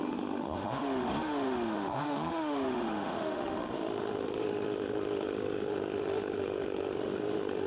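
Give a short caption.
Husqvarna 44 two-stroke chainsaw being started.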